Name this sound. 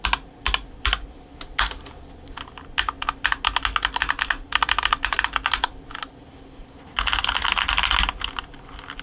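mechanical keyboard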